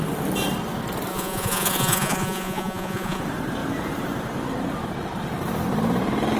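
Motorcycle engine running at low speed in slow street traffic, heard from the rider's position with wind and road noise. Near the end the engine note swells and then falls once.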